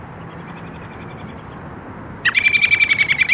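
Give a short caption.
American robin giving a rapid chattering call.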